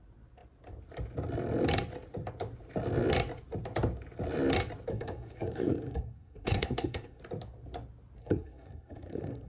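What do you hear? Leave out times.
Odhner Model 8 pinwheel calculator being hand-cranked turn after turn.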